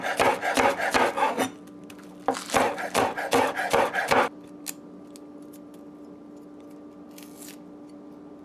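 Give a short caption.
Kitchen knife chopping on a wooden cutting board.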